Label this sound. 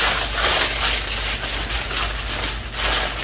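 packaging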